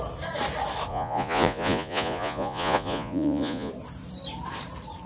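Scissors snipping dried sweet rice paper: a few faint, sharp snips and crackles spread through the middle seconds, with a brief low call about three and a half seconds in.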